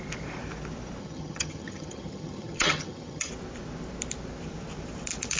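Glass cutter working a small square of fusing glass: scattered sharp ticks as the glass cracks and chips along the score line, with one louder tick about two and a half seconds in and a quick cluster of ticks near the end.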